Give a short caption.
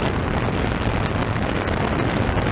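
Steady rushing noise from a DJI F550 hexacopter's rotors and their downwash buffeting the microphone of the camera it carries, as it hovers and descends slowly.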